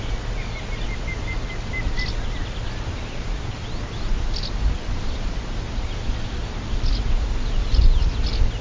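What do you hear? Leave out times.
Wind buffeting the microphone in gusts, with small birds singing.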